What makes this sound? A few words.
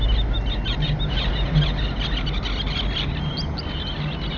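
birds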